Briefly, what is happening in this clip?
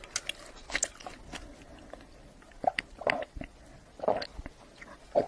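Close-miked mouth sounds of sucking bubble milk tea up a wide straw and chewing the tapioca pearls.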